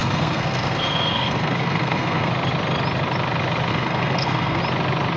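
JCB backhoe loader's diesel engine running steadily close by, with road traffic passing. A brief high beep sounds a little after half a second in.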